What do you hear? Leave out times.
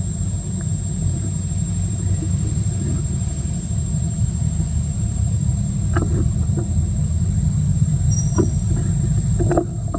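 Steady high-pitched insect drone over a low steady rumble, with scattered small clicks and taps.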